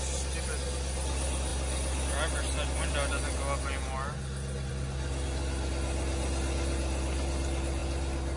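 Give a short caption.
C7 Corvette's 6.2-litre V8 idling steadily after a spark plug change, running smoother than the bad shaking it had before.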